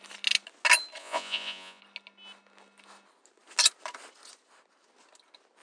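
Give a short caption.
Spoon clinking and tapping against the bowl of a small food chopper and other kitchen containers while ingredients are scooped in: sharp clicks and clinks in three bursts.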